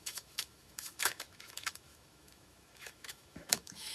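An oracle card deck being shuffled and handled, a run of soft irregular card flicks and clicks, with a card drawn and laid down on the table near the end.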